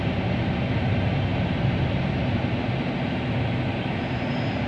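Steady hum inside a Toyota Wigo's cabin while it sits stationary, its engine and air conditioning running.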